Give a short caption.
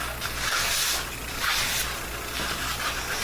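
Foam brush spreading Mod Podge glue along a cardboard tube.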